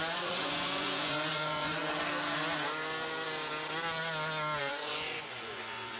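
Chainsaw running at full throttle, cutting through a log. The engine pitch holds high and steady, then sags and falls away near the end as the revs drop.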